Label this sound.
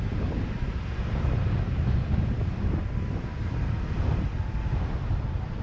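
wind noise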